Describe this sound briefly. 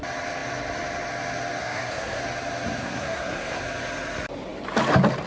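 Hard plastic scrap rattling and clattering as it is handled.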